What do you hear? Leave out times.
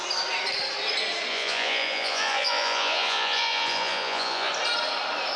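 Basketball game in a sports hall: the ball bouncing, sneakers squeaking on the court in many short high squeals, and players and spectators calling out.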